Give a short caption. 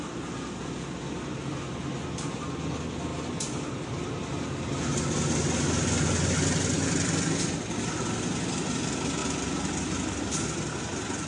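CC 201 diesel-electric locomotive running light past at low speed.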